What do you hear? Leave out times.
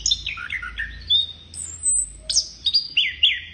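Chestnut-capped thrush (anis kembang) singing continuously, pouring out rapid, varied phrases of whistles and chirps with only brief gaps.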